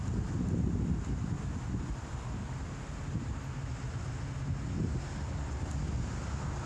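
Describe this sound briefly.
Wind buffeting the microphone: an uneven, fluttering low rumble that rises and falls.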